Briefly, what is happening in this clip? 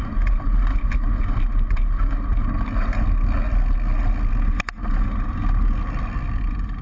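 Wind buffeting a bicycle-mounted action camera's microphone while riding, a loud, steady low rumble mixed with road noise.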